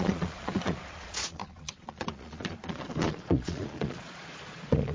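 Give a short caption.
Irregular knocks and clatter of fishing gear and a paddle being handled against a sit-on-top fishing kayak, a ProFish 45, as it is rigged.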